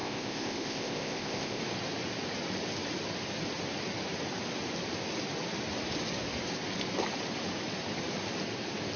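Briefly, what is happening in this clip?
Shallow rocky stream flowing with a steady rushing sound.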